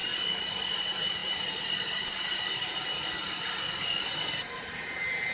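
iRobot Roomba 880 robot vacuum running on a hardwood floor: a steady whirring of its vacuum motor and brushes with a thin high whine, the whine shifting abruptly to a lower pitch near the end.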